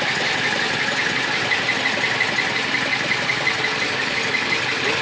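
Datsun 160J Violet's freshly rebuilt L16 four-cylinder engine running steadily on its first start after the rebuild.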